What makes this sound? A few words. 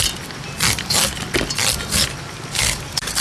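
knife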